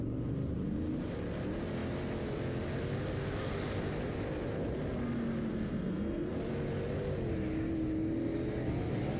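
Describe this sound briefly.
Dirt late model race car's V8 engine revving up and down as the car laps a dirt oval, its pitch rising and falling again and again.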